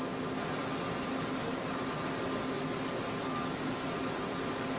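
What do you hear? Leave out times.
CNC milling machine's spindle and small end mill cutting a metal mold cavity: a steady machine hum with a higher whine that comes and goes.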